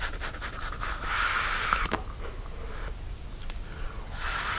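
Vaping on an e-cigarette mod: a few quick ticks, then a hissing draw of breath through the atomiser lasting about a second; a second hiss of breath, about a second long, starts near the end as the vapour is blown out.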